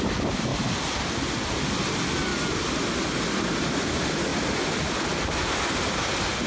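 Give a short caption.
Large surf waves breaking and white foam washing up the sand, a continuous rushing. Wind buffets the microphone now and then in brief low thumps.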